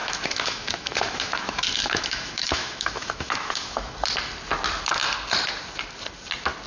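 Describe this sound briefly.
PET-laminated carbon heating film crinkling and crackling as it is handled, flipped over and pressed flat.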